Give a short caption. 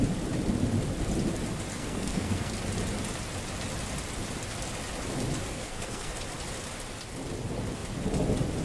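Heavy rain falling steadily on a wet road.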